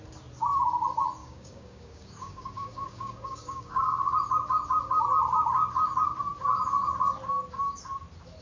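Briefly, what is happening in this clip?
Zebra dove (perkutut) cooing.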